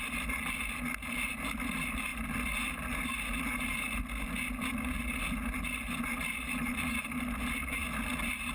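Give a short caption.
Engine of the vehicle carrying the camera, running steadily along an off-road track.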